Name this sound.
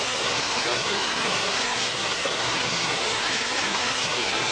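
waterslide water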